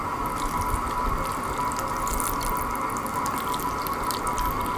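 Water poured in a thin stream from a steel vessel into a bowl of mashed bael fruit pulp: a faint, steady trickle.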